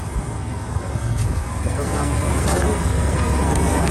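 A low, steady rumble that grows louder, with a few faint clicks and faint voices.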